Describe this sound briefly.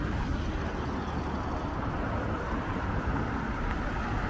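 Road traffic passing steadily.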